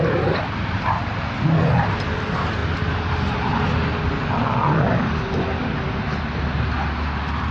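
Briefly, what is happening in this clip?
Dogs play-fighting, with short yips and barks over scuffling.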